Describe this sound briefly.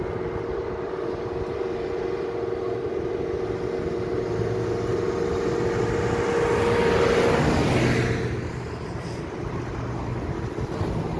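A convoy of farm tractors driving past, their diesel engines running loud and close with tyre noise on tarmac. A steady engine hum comes first.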